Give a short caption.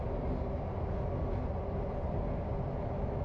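Singapore MRT train running at steady speed, a continuous rumble with a faint steady hum, heard from inside the car.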